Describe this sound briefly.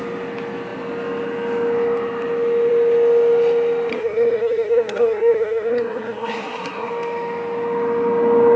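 Over-the-stove microwave vent fan motor spinning a 3D-printed blower impeller, a steady hum with air rushing through the hose. A few light clicks sound over it.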